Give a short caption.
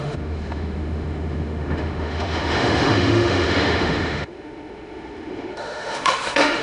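Skateboard on concrete: a few sharp clacks of the board hitting the ground, a stretch of wheels rolling.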